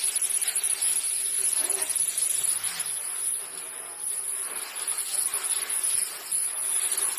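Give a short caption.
Countertop jug blender motor running steadily at speed, puréeing fruit into juice, with a high-pitched whine over the churning of the liquid.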